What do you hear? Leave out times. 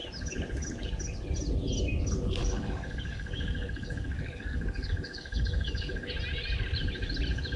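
Bushveld bird chorus: many birds chirping and whistling over one another, with a steady high trill that drops out and returns a few times.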